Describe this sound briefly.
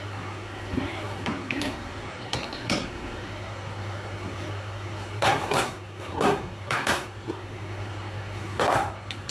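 Metal tools and parts clinking and clanking against a small metal lathe as they are handled and set down: scattered sharp knocks.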